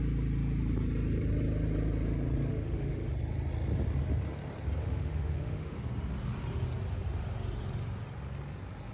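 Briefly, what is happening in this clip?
Motorbike engine and wind noise heard from the pillion while riding.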